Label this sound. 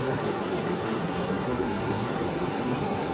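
metal lathe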